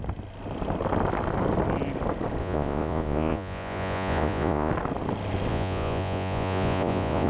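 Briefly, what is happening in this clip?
Condenser fan motor of a Kelvinator ice cream case running with its blade spinning, a steady hum.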